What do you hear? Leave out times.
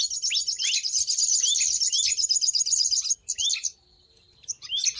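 Small songbirds singing in long bouts of rapid, high chirping with quick downward-sweeping notes, broken by short pauses now and then; a recorded bird-lure call.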